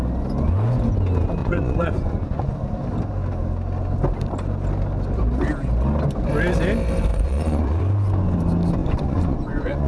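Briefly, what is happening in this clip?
Turbocharged Nissan Patrol GQ's TB42 straight-six engine revving up and down under load as the truck is winched and driven up a steep bank.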